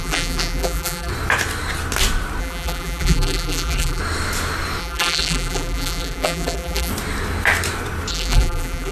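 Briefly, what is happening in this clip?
Trading cards being handled and sorted on a table: faint, irregular clicks and taps, about ten of them, as cards are picked up and set down.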